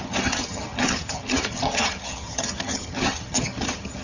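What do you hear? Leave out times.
Shaved ice being scooped with a spoon and crunched in the mouth close to the microphone: many irregular crisp crackles and crunches.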